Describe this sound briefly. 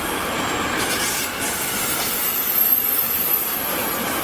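Container freight train passing on curved track.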